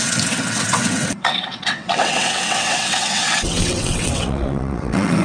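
Kitchen handling sounds in short cuts: a glass bowl clinking, and an aerosol can of whipped cream hissing as it sprays into the bowl.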